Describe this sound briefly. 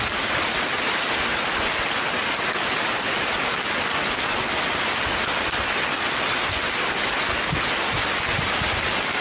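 Steady rain-like hiss that holds even throughout.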